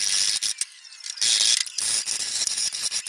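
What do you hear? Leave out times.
Hand tool scraping over the bare steel of a 1970 Datsun 240Z's rear quarter panel, smoothing the area where the side-marker hole has been welded shut.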